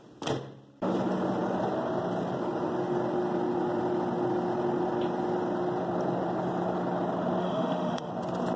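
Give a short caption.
A mug is handled with scattered light clicks and knocks.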